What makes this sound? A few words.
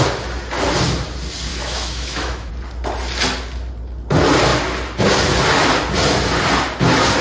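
cat playing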